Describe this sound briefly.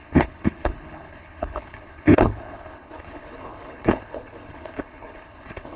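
Hands handling loose wiring and heat-shrink tubing: a few scattered sharp clicks and taps.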